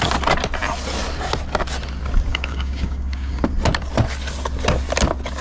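Vinyl board and batten siding panel being worked into the undersill trim: a run of irregular sharp clicks and plastic knocks as the piece is pushed and its crimped tabs catch.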